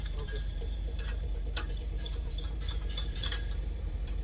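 Light, irregular metallic clicks and ticks from tools and wire being worked at a steel fence strain post, over a steady low rumble.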